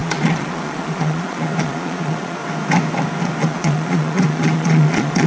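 Small metal parts handled on a glass tabletop while a little nut is fitted to a motorcycle turn-signal: a string of light, irregular clicks and taps, the loudest right at the start, over a steady low hum.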